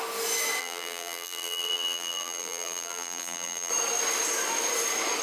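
Subway train running through the station, with steady high-pitched wheel squeal over a constant hum. A sharper, lower squeal note comes in about a second in and lasts about a second.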